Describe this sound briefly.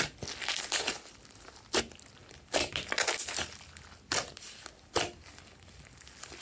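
Hands squeezing and kneading glossy slime with small foam beads mixed through it, giving irregular clicking and crackling pops as it is pressed and stretched.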